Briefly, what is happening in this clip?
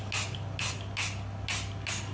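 Oil mister spritzing cooking oil into the cups of a metal muffin tin.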